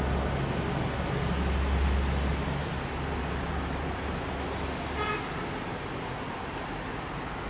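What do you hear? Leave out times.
Steady low rumble of road traffic that swells and eases as vehicles pass.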